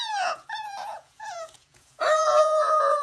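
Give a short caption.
Husky puppies howling: a run of about eight short, high, falling yips.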